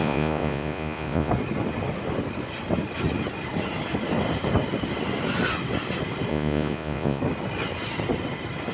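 Road noise from a moving vehicle, with wind buffeting the microphone as an uneven low rumble.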